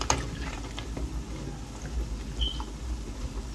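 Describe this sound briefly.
Pholourie batter balls deep-frying in hot oil: a steady sizzle with scattered sharp pops and clicks as a slotted spoon turns them.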